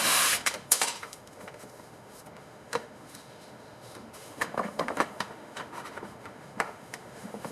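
A cordless impact driver runs briefly, backing a screw out of the plastic engine cover on a Honda mower engine. Then come scattered clicks and a run of plastic clatter about halfway through as the cover and its parts are handled and lifted off.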